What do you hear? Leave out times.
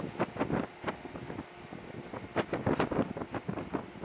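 A 4x4 SUV's engine running at low revs as it crawls over boulders, with tyres crunching and scraping on rock and repeated knocks and clunks.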